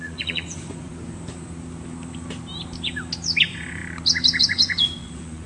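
Birds chirping and calling: short whistled notes and quick down-slurred chirps, with a fast run of about five chirps ending in a held whistle near the end, over a faint steady low hum.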